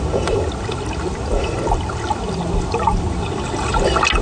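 Water sloshing and gurgling as heard by an underwater camera, with faint scattered clicks and a few louder gurgles near the end.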